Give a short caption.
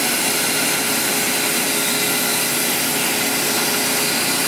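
An abrasive disc cutter cutting through steel: a steady, unbroken grinding with a constant hum under it.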